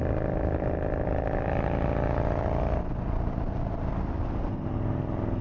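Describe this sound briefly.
A Yamaha Bolt's air-cooled V-twin engine running under way at road speed. Its note rises through each gear and drops at several shifts.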